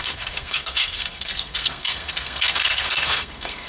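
A paper wipe rubbed firmly back and forth over glued paper scraps, a run of quick scratchy rustling strokes. It presses the scraps into the glue and wipes off the excess from the top.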